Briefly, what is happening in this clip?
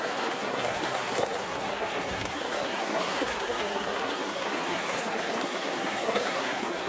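Steady rush of a shallow river's water running over rocks.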